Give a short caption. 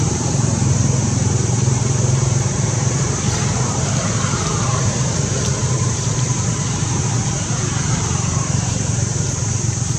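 Steady outdoor background noise.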